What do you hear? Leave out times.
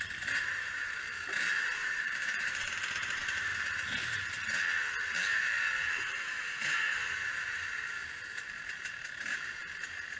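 A field of enduro dirt bikes running together on a start line, engines idling with repeated short throttle blips.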